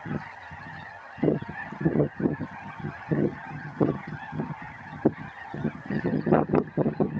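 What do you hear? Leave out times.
A large flock of geese in flight, many birds honking at once in a dense, continuous chorus of overlapping calls.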